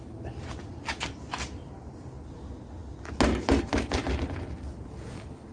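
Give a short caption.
A 2015 Academy Aspire BMX bike bounced on concrete in a bump test to check for rattles.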